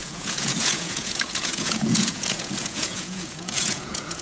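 Small campfire just catching: dryer-lint tinder and dry twigs burning with a light crackle of scattered ticks and pops, and a louder rustle near the end.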